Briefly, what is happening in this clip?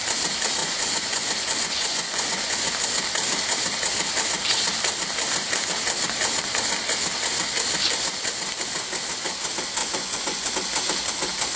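A 1971 Bio-Fiz educational model steam engine running at speed.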